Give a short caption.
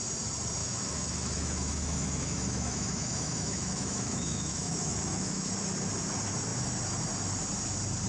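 A steady, high-pitched chorus of insects, crickets by the sound of it, shrilling without a break.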